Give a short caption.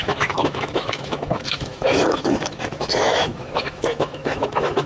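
Close-miked eating of spiced lobster: chewing and biting, with shell pieces clicking and cracking in irregular bursts.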